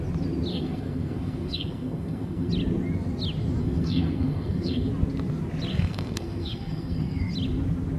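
Songbirds singing: a series of short, high notes that slide downward, roughly one a second, with a few brief high trills in between, over a faint low background hum.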